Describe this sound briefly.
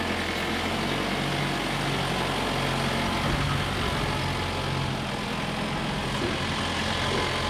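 Toyota forklift engine running at a steady idle.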